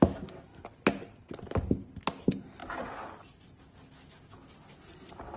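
Salt canister and pepper jar handled over a stone countertop and a metal mixing bowl: several sharp knocks and clicks, then a short hiss of salt poured into the bowl about two and a half seconds in, followed by faint light taps.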